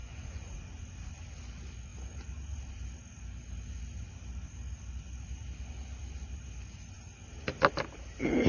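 Crickets chirring steadily in one high, even tone. About seven and a half seconds in come a few sharp knocks, then a short, louder sound that falls in pitch.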